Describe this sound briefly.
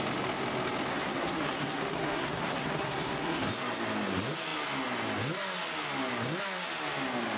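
Yamaha RD500 track bike's two-stroke V4 engine running on the stand, idling with a rasp.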